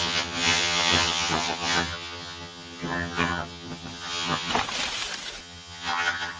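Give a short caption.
Plastic trash bags and packaging rustling and crinkling as hands dig through a dumpster, with scattered small knocks and clatters from items being moved.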